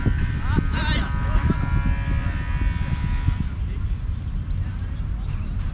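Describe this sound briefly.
Outdoor football-pitch ambience: wind rumbling on the microphone, with players' distant shouts and calls.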